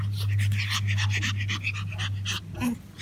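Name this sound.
dog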